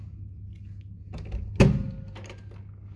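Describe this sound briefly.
Scattered clicks and knocks.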